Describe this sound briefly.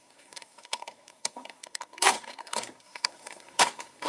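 Handling noise from a camera being adjusted and reframed.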